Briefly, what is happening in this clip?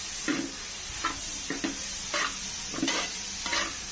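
Onions frying in coconut oil in a large metal pot: a steady sizzle.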